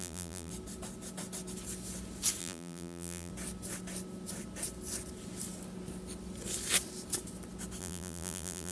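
Pink colored pencil scratching back and forth on paper, shading in quick, even strokes that come faster near the end. A faint steady hum runs underneath.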